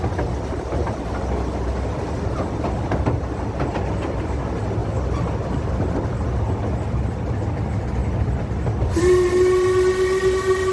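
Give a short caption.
Narrow-gauge Ffestiniog Railway train running with a steady rumble.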